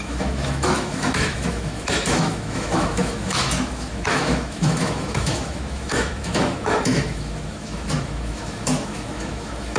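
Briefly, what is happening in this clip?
Meat cleaver chopping raw meat on a thick wooden butcher's block: sharp chops at an uneven pace, in clusters separated by short pauses.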